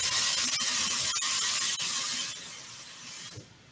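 A loud, steady hiss that drops a step about two and a half seconds in, then cuts off suddenly near the end.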